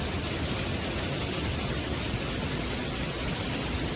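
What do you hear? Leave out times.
Heavy rain pouring down onto wooden decking and trees, a steady, even hiss that holds at the same strength throughout.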